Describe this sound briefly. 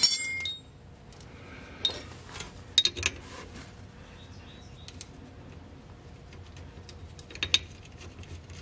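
Metal hand tools clinking and clicking at the rear axle's pinion flange as sockets and a small ratchet wrench are fitted and worked.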